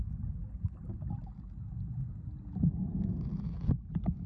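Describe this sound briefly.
Muffled underwater noise: a steady low rumble of water moving around the submerged recorder, with occasional sharp clicks and knocks.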